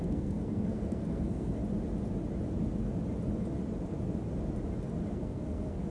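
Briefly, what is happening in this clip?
Steady, low-pitched cabin noise of an airliner climbing after take-off: engines and rushing air heard from inside the cabin.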